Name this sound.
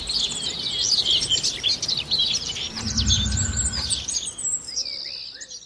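birds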